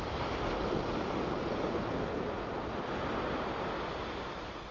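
Surf rushing up the beach, a steady wash of noise that swells and then eases toward the end.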